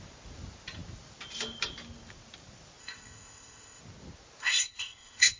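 A string of sharp clinks and taps of hard objects, several ringing briefly at a clear pitch, the three loudest near the end, over a low rumble.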